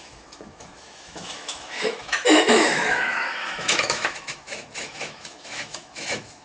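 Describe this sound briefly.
Rubbing, scraping and light clicks of gloved hands and a screwdriver working on a tub/shower valve stem and its trim.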